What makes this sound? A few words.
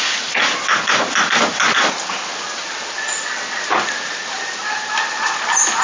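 chicken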